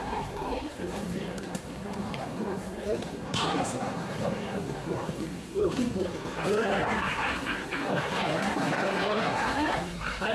village morning mellow close activity voices kids chickens steps Uganda, Africa
chickens, morning, steps, voices